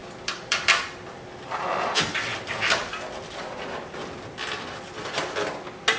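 Handling noise of a screw and washer being worked up into the underside of a plastic rear bumper: a few sharp clicks about half a second in, a stretch of scraping in the middle, and another click near the end.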